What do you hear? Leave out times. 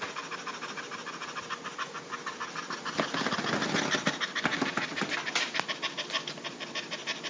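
Domestic cat panting with its mouth open: rapid, even, faint breaths. It is out of breath from hard play.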